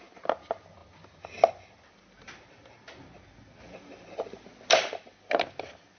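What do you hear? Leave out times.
Scattered light clicks and knocks of a hard plastic vacuum floor nozzle being handled against a cardboard box and coiled cable.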